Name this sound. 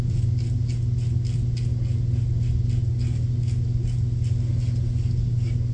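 safety razor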